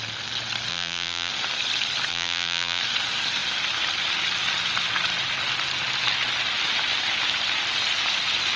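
Breaded alligator tail nuggets deep-frying in oil at about 375–385 °F in a cast-iron Dutch oven: a steady, dense sizzle that grows slightly louder as more pieces are dropped in.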